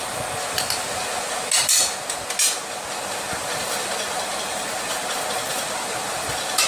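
Steady hiss with a few sharp clicks and clatters of a metal hand lemon squeezer and a plastic bowl being handled: two light clicks about half a second in, the loudest clatters around one and a half and two and a half seconds in, and one more near the end.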